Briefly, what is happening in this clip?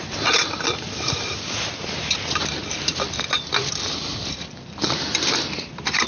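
Metal awning poles being handled and fitted together: irregular sharp clicks, knocks and rattles.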